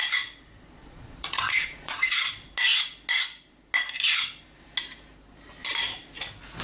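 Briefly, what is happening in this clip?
Metal spoon scraping and clinking against a ceramic bowl as fried onion and carrot are scraped out of it: about a dozen short, irregular scrapes and clinks.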